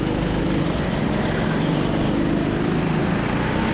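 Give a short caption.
A Rimo rental kart's 13 hp engine, heard on board, revving up and dropping back again and again as the kart accelerates out of corners and lifts into the next ones.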